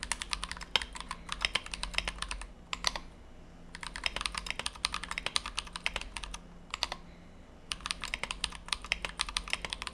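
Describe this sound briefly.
Fast touch-typing on a custom 60% mechanical keyboard: Everglide Dark Jade switches, lubed with Krytox 205g0 and filmed, in a Tofu 60 case with a brass plate and PBT OEM keycaps.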